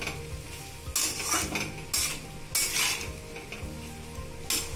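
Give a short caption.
Metal spatula scraping and stirring chopped tomato and capsicum in a metal kadai, about eight scraping strokes at irregular intervals, with the oil sizzling under the vegetables as they fry.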